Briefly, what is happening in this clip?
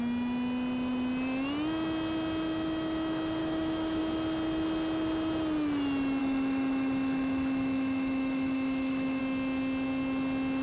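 Electric motor and propeller of a Stryker RC flying wing, heard from a camera on the airframe. It runs at a steady pitch.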